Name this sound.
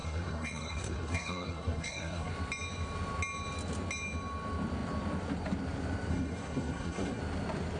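freight train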